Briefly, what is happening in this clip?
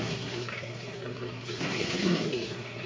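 Bathroom sink tap running steadily.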